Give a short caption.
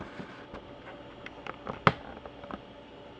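Irregular sharp clicks and taps of handling, about a dozen.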